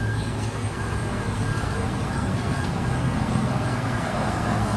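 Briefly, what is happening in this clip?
Steady low rumble of outdoor background noise, with a faint high tone held steady above it.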